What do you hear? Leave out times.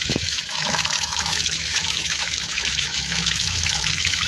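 Thin stream of running water splashing over potatoes as they are rubbed clean by hand, trickling and dripping onto a wicker basket and grass. Faint and steady, with a few light knocks.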